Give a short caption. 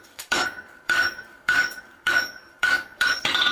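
Hand hammer striking a red-hot 1¼ by 3/16 inch flat steel bar on the anvil, drawing out a taper.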